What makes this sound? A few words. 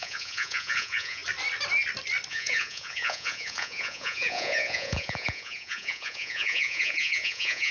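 poultry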